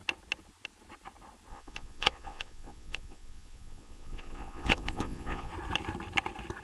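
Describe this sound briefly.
Wind buffeting an action camera's microphone in flight under a paraglider.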